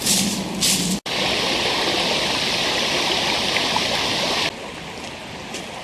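Footsteps crunching through dry fallen leaves, then a sudden switch to the steady rush of a shallow river running over a stony riffle. About three-quarters of the way through, the rush drops suddenly to a softer flow of water.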